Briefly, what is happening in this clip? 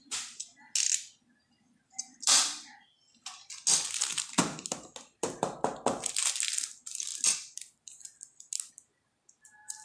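Plastic mailer bag crinkling and tearing as it is cut open and handled.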